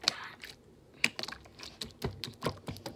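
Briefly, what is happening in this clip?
Fingers poking and clawing into a large mound of glossy pink slime, giving a rapid, irregular run of sharp clicks and pops.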